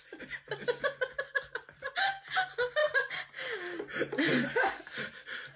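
People laughing: a quick run of chuckles about half a second in, followed by more laughter mixed with talk.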